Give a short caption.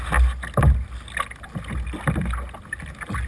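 Kayak paddling into a strong headwind on choppy water: wind buffets the deck-mounted camera's microphone with a steady low rumble, while paddle strokes and small waves splash against the hull.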